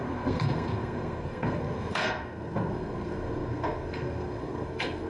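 A series of short, irregular knocks and clacks, about seven in all, the loudest a little over one and a half seconds in, over a faint steady background.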